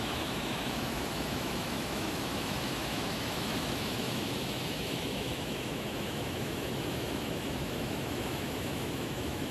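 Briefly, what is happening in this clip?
Rushing white water of the Düden stream tumbling over rapids above the waterfall.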